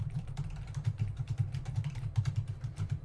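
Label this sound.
keyboard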